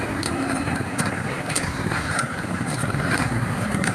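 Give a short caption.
Close, quiet eating sounds: chewing, small wet mouth clicks and fingers squishing rice and curry gravy on a plate.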